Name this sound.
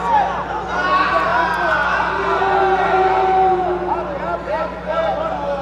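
crowd voices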